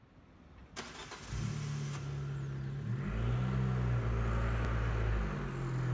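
Abarth 595 Competizione's turbocharged four-cylinder engine running at low revs as the car creeps forward. It fades in from silence, with a click about half a second in, and its note drops deeper and stronger about three seconds in.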